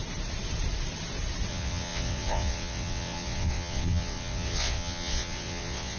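Steady high hiss with a few scattered faint clicks and soft low knocks: pliers and hands working a hooked frog lure out of a snakehead's mouth.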